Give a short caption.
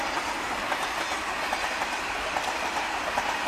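Freight train of covered wagons hauled by an Indian Railways WAG-9 electric locomotive rolling past at speed: a steady rumble and clickety-clack of wheels over the rails.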